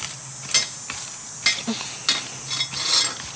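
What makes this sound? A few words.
garden rake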